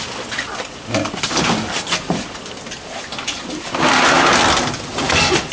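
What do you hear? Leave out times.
Raccoons vocalizing with low churring, cooing calls.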